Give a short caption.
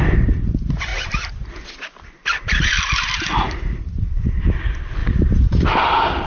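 Handling noise in a plastic kayak while a heavy hooked fish is played on rod and reel: irregular knocks, rustles and rumbles.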